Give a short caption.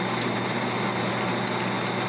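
Metal lathe running steadily, its chuck spinning a bolt while the cutting tool machines off the bolt head, a continuous even machine noise with a few steady tones.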